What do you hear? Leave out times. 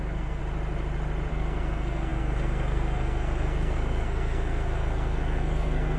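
Volkswagen TDI turbodiesel engine idling steadily just after being started, with an even, unchanging note.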